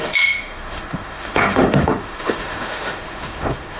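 Chopsticks and tableware knocking and clinking against plates and bowls: a handful of separate sharp clicks, the first, about a third of a second in, ringing briefly, with a quick cluster of knocks a little past the middle.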